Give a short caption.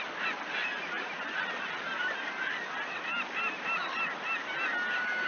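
A flock of birds calling.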